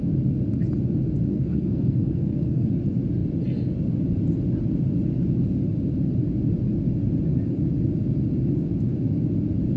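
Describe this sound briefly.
Steady low rumble inside an airliner cabin in flight: jet engine and airflow noise.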